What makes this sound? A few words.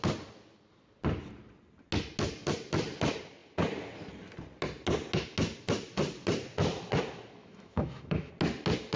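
hammer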